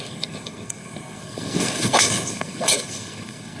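A Titleist TSR driver swung at a golf ball: a brief rising swish, then a sharp crack as the clubhead strikes the ball about two seconds in. A second, quieter click follows under a second later.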